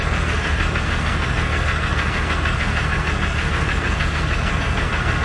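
A vehicle engine idling steadily, with a fast, even pulsing and a strong low hum.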